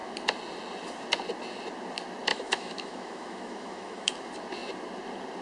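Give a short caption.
Sharp hard-plastic clicks and taps from a small PVC figure and its round base being handled and set down, about five distinct clicks with a few softer ticks between, over a steady faint hiss.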